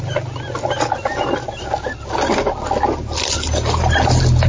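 Plastic toy trucks and a toy excavator rolling and scraping over dirt, gravel and dry leaves: irregular small clicks, rattles and scratchy rustles, with a louder rattle about three and a half seconds in. A low steady hum builds near the end.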